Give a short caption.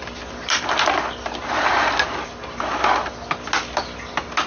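Sharp clicks and snaps.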